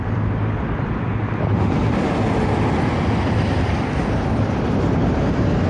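Road traffic: a motor vehicle going by, its noise swelling about one and a half seconds in over a steady low hum.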